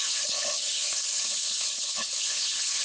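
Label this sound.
frying pan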